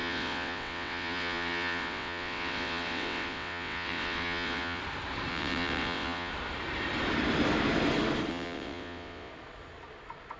zugeinfahrt, mittags
- soundmap nrw
project: social ambiences/ listen to the people - in & outdoor nearfield recordings
bahnlinie, nahe güterbahnhof